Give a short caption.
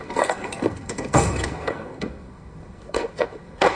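Scattered clicks and knocks from hands working on car parts.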